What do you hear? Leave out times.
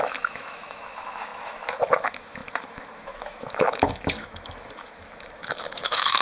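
Close-miked crunching of crispy fried chicken batter, bitten and chewed with dense crackles.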